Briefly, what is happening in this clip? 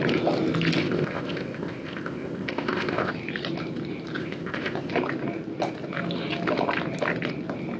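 Hands squeezing and rubbing a soaked bar of Purbasari Red Antibacterial soap into lather in water, making wet squelching and a dense crackle of many small clicks.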